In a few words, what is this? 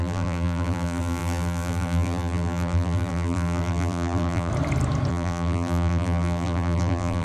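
water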